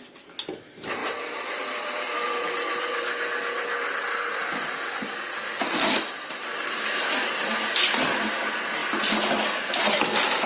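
An electric motor starts about a second in and runs steadily, with occasional knocks and clatters over it.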